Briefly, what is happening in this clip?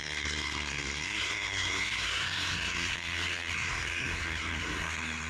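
Battery-powered hair trimmer buzzing steadily as it cuts a line-up along the hairline at the side of the head.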